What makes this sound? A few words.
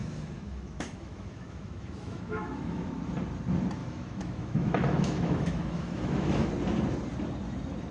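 hammer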